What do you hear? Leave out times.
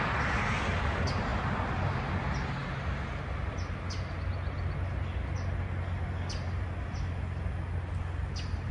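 MARTA rapid-transit train receding.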